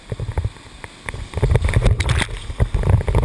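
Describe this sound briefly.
Whitewater rapids heard from a kayak running them.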